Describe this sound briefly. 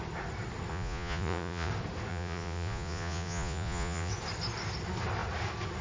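Insects droning steadily at a high pitch, with a few soft clicks and knocks scattered over it.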